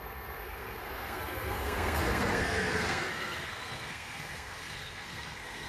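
Amtrak Northeast Regional train with stainless-steel Amfleet coaches passing through the station at speed without stopping. The rush of the train swells to its loudest about two seconds in as the head end goes by, then the coaches' wheels rumble steadily on the rails until it begins to fade near the end.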